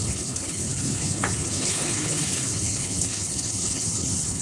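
Stuffed tinda sizzling steadily in hot oil in a clay kadhai, while a wooden spoon lifts them out, with one light knock of the spoon about one and a half seconds in.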